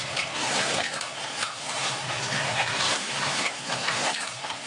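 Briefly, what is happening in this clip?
Pneumatic micro switch automatic assembly machine running: rapid, irregular metallic clicking and clinking over a steady low hum.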